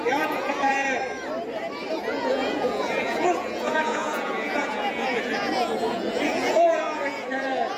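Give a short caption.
Speech throughout: several voices talking, with no other sound standing out.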